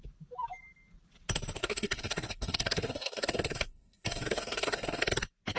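Hammer rapidly tapping a chrome seal driver to drive a new pinion seal into the nose of a Land Cruiser HJ45 rear differential housing. The taps come in two quick runs, with a short pause between them, and end with a brief last burst.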